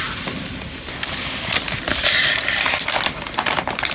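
Pages of a picture book being turned by hand: faint paper rustling and crinkling with small ticks, busiest in the middle.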